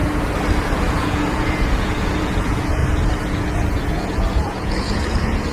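Steady hum of a distant engine over a dense rushing of surf and wind; the hum shifts lower in pitch near the end.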